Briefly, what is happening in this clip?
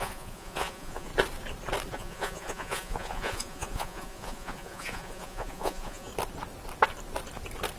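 Close-miked chewing and biting of a spicy stir-fried squid and pork belly dish with glass noodles: many wet, crisp mouth clicks and smacks.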